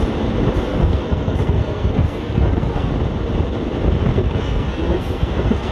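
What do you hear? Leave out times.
ICF passenger coaches running at speed, heard from on board: a steady rumble of wheels and bogies with a continuous rapid clatter of the wheels over the rail joints.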